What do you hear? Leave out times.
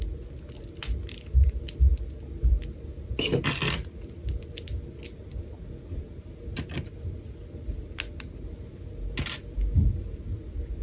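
LEGO bricks being pulled apart by hand: irregular small plastic clicks and snaps.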